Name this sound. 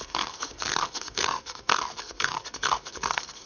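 paper distresser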